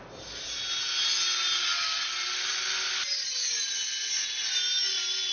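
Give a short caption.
Metabo cordless drill boring into an ash wood handle blank, its motor whine rising and falling in pitch under load, stopping and starting a few times.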